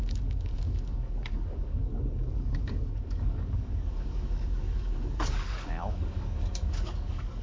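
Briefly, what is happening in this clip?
Steady low rumble and wash of a boat at sea, with scattered clicks and knocks of fishing tackle and gear.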